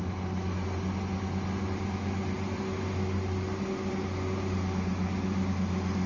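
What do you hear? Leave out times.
Heavy truck diesel engines on a steep hairpin bend.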